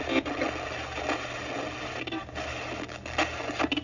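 Radio static from a spirit-box radio setup, with irregular short clicks and broken snatches of sound. Near the end, a fragment is taken by the session keeper for a spirit voice saying "Dennis read the book."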